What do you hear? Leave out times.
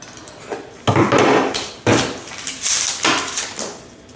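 A metal spoon clinking and scraping against the inside of a metal soup pot while egg soup is stirred, in a run of irregular clinks and short scrapes.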